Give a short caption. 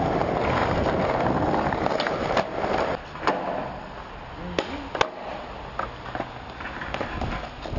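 Skateboard wheels rolling over a paved floor with a steady rumble, broken by sharp clacks of boards popping and landing.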